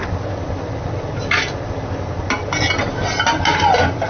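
Steel ladle stirring cream in a steel kadhai as it cooks down into ghee, over a low frying sizzle. From about one and a half seconds in, the ladle knocks and scrapes against the pan in a string of sharp metal clinks, one ringing briefly near the end.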